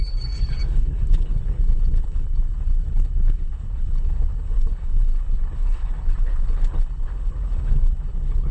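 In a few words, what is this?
car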